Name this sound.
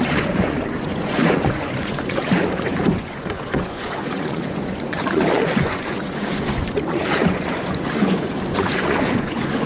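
kayak paddle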